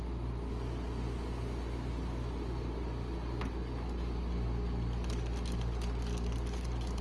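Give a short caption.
Steady low hum of a rolled-ice-cream machine's refrigeration unit running under its frozen steel plate.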